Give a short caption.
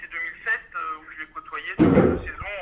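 People talking.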